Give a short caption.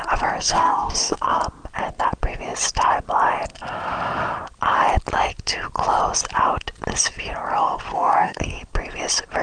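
Inaudible ASMR whispering close to the microphone, spoken into a small open box cupped against the mouth, with many sharp mouth clicks between the syllables.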